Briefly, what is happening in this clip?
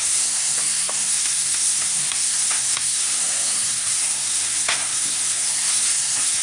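Pork mince sizzling steadily in a hot non-stick frying pan as hoisin marinade is stirred in with a wooden spoon. A few sharp clicks and scrapes of the spoon against the pan are heard.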